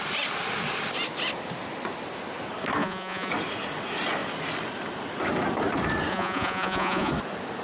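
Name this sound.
drill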